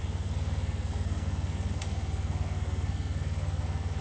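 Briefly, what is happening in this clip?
A combustion engine running steadily at a constant low speed, with no revving.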